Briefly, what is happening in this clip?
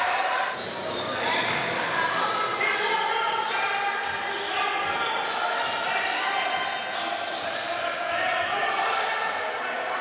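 A basketball being dribbled on a hardwood-style gym floor, bouncing repeatedly in quick impacts, under indistinct player and crowd voices echoing in a large hall.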